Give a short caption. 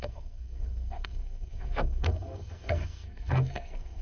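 Muffled underwater sound picked up by a camera on a pole moving through the water: a steady low rumble with several sharp clicks and knocks.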